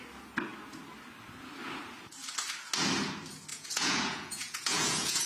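Clatter and scraping of debris and broken glass being handled. There is a sharp knock about half a second in, then three louder scraping bursts in the second half.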